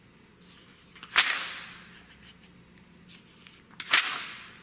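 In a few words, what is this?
page turning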